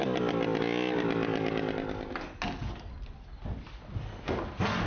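Small moped engine running, its pitch dropping and then holding fairly steady. About two and a half seconds in it stops, and knocks and rattles follow as the moped is handled in an enclosed trailer.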